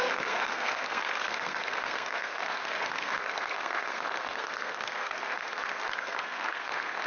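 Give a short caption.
Audience applauding steadily throughout, many hands clapping together.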